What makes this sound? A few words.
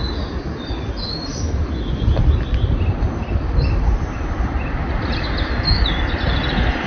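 car and birds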